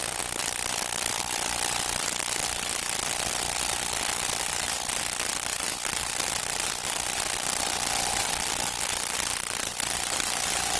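Steady hiss and crackle of an old film soundtrack, with a faint steady whistle-like tone running underneath and scattered light clicks.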